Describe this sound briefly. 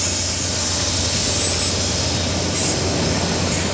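Norfolk Southern freight train rolling past.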